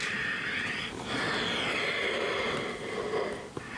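A person breathing deeply and audibly in a few slow, breathy inhales and exhales of a second or two each, the loudest about two seconds in, in time with flowing cat-cow spinal movements.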